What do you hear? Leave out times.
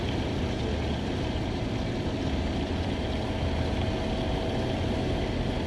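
Steady low rumble of a running vehicle.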